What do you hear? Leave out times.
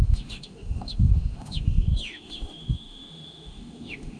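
Grey-capped greenfinches chirping at the nest: many short, high, falling chirps and a few longer held high buzzy notes. Low bumps and rumbles under them are the loudest sound.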